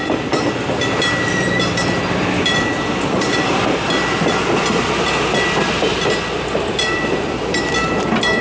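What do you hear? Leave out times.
Passenger cars of a heritage excursion train rolling past at speed, their wheels clicking steadily over the rail joints. A thin, steady high-pitched ring sounds throughout.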